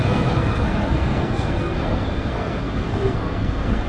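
Steady low rumble of a city bus running along the street, with passers-by talking.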